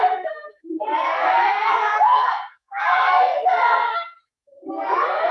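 A class of young martial arts students shouting together in unison, in four loud bursts of a second or two each, cut off sharply into silence between them.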